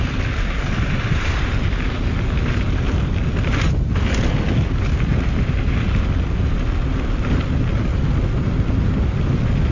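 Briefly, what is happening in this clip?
Wind buffeting the microphone of a camera on a moving mountain bike: a steady, loud, low rumble.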